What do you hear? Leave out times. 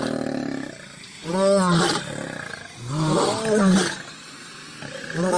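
Male lions giving loud roaring, growling calls at each other in a territorial standoff.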